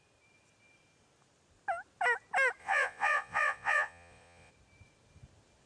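Turkey yelps: a short note about one and a half seconds in, then a quick run of six loud yelps at about three a second.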